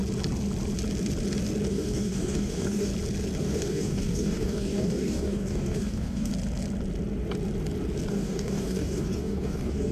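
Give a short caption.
Steady, loud wind noise on the microphone mixed with tyre noise on a crushed-stone trail, from a camera moving along it at cycling speed.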